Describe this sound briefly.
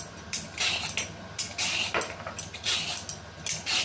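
Vegetable peeler scraping strips off a raw carrot in short, repeated strokes.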